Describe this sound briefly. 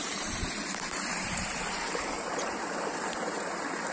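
Shallow rain-fed stream running steadily, spilling over a low concrete step and splashing among rocks.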